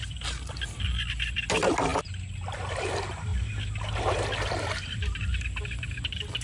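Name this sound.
rural ambience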